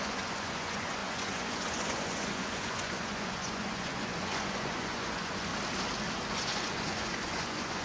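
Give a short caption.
Calm sea water lapping against rocks along a rocky shore: a steady wash with faint small splashes.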